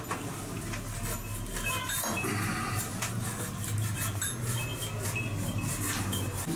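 Scattered metallic clicks and clinks of leather-working at a bench-mounted hand press, as straps and metal fittings are handled and the press is worked. One sharp click about two seconds in is the loudest.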